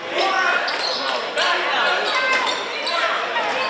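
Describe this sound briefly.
A basketball bouncing on a hardwood gym floor during play, mixed with indistinct voices of players and spectators echoing through a large gym.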